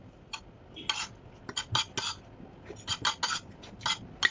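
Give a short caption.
Spoon and fork clinking and scraping against a plate while eating, in short irregular taps.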